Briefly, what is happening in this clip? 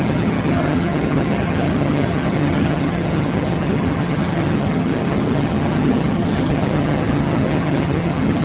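Steady, loud industrial din from factory machinery at a robot cell.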